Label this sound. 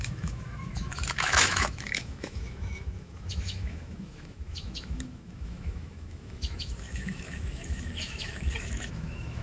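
bird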